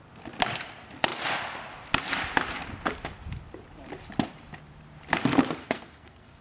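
Rattan swords striking wooden shields and armour: a rapid flurry of sharp wooden cracks and knocks starting about half a second in, then a second flurry about four and a half seconds in.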